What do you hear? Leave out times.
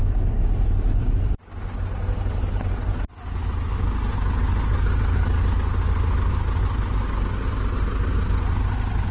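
Hindustan 80 tractor's diesel engine running steadily as it pulls a trailer.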